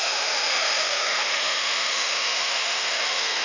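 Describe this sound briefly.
John Deere heavy super stock pulling tractor's turbocharged diesel engine running flat out under load as it drags the sled.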